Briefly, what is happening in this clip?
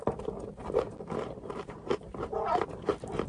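Biting and chewing of a dry, crumbly chalk-and-clay slab close to the microphone: a dense, irregular run of sharp crunches and crumbling snaps.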